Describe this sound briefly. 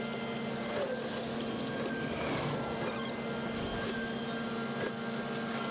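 Concrete mixer truck discharging concrete down its chute, the engine and turning drum running steadily with a constant hum over a hiss.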